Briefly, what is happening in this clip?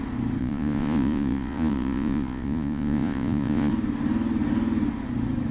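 Audi SQ7's 4.0 TDI twin-turbo V8 diesel running, heard at the quad exhaust tips, revved in a series of short rises and falls in pitch.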